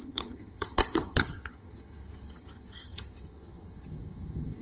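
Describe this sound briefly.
Hands squeezing, folding and stretching a soft homemade slime of PVA glue, flour and potato starch against a wooden table: irregular sticky clicks, pops and crackles.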